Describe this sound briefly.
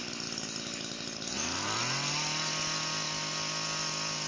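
Tanaka 20 cc two-stroke brush-cutter engine starting up and idling.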